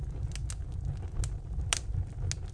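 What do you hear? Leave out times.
Wood fire crackling: irregular sharp pops and snaps over a steady low rumble of burning logs.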